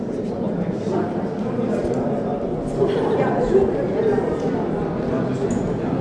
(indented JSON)
{
  "title": "Mitte, Berlin, Deutschland - Congregation",
  "date": "2013-04-21 10:30:00",
  "description": "Congregation leaves St.Michael after Sunday's mass. The difference between the two soundscapes is always fascinating for me, & there's hardly anything more drawing me in than the sound of the human voice. \"h2\".",
  "latitude": "52.51",
  "longitude": "13.42",
  "altitude": "38",
  "timezone": "Europe/Berlin"
}